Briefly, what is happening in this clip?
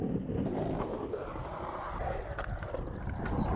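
Skateboard wheels rolling and carving on a concrete bowl: a steady rumble with a few sharp clicks, and wind on the microphone.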